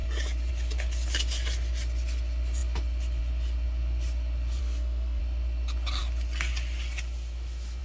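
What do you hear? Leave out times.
Sheet of paper rustling and crinkling as it is handled and its folds are worked by hand.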